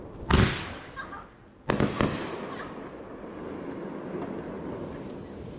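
Fireworks going off: one loud boom about half a second in, then a sharp crack followed quickly by two or three more cracks about a second later.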